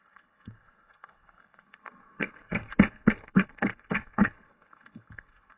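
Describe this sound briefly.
Underwater sound as picked up by a diving camera.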